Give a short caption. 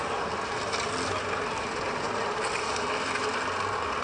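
Banger-racing car engines running and revving, the pitch rising and falling again and again over a dense, rough mechanical noise.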